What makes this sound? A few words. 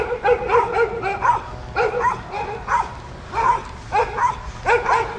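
dog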